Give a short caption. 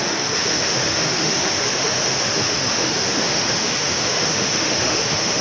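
Stream water rushing steadily, a constant loud wash, with a steady high-pitched hiss over it.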